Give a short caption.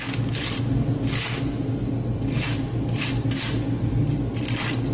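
Tint brush stroking bleach onto a section of hair laid over aluminium foil.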